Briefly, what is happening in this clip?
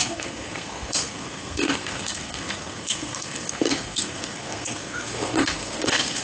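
Close-miked eating sounds: fingers mixing and mashing rice with fried food on a metal plate, and chewing, heard as an irregular run of sharp clicks and crackles.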